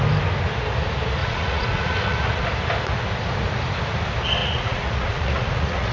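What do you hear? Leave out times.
Steady outdoor city background.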